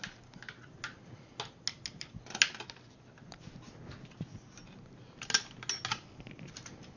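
Light, irregular clicks and taps of wires and their plastic connectors being handled and dropped against the top plate of a delta 3D printer frame. The clicks come in small clusters, the sharpest about two and a half seconds in and another burst a little past halfway.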